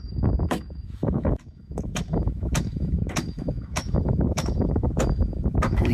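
Steel hammer driving a large shank nail (pole barn spike) into a wooden fence rail and post: about nine sharp metallic blows, each with a short high ring, two quick ones, a pause, then a steady run of roughly one blow every 0.6 seconds.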